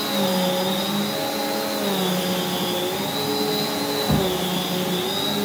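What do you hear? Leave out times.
Prolux X8 Elite backpack vacuum running steadily with its EBK360 power nozzle on carpet; the motor's whine dips and recovers in pitch again and again.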